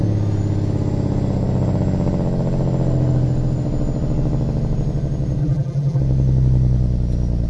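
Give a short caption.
Straight-piped 550 Cat diesel engine of an old Western Star truck, heard from inside the cab while driving. Its pitch rises and falls.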